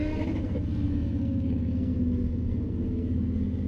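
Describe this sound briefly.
Cruiser motorcycle engine running steadily under way, heard from the rider's seat.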